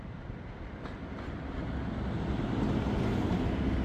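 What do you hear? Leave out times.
Class 37 diesel locomotive's English Electric V12 engine working as it hauls the train, together with the carriage wheels running on the rails, heard through an open carriage window.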